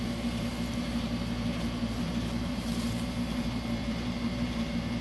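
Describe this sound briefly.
A steady low mechanical hum made of several steady tones.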